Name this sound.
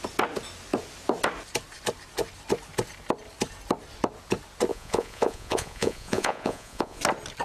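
chopping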